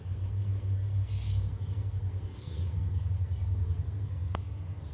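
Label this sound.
wind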